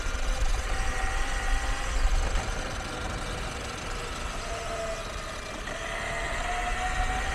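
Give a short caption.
Electric mountainboard's steel helical gear drive (7:1 reduction) whining, its pitch rising and falling as the board speeds up and slows, over the low rumble of the wheels rolling on pavement.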